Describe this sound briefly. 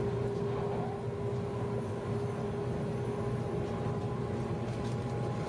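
N700 series Shinkansen running noise heard from inside the passenger car: a steady rumble and hum under a continuous motor whine.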